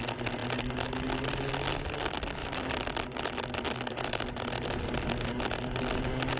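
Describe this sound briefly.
Racing kart engine heard onboard at full race pace.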